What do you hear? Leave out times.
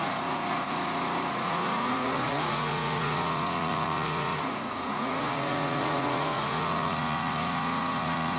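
XYZ 53 cc gasoline boxer twin in a large RC warbird, running through its exhaust and propeller.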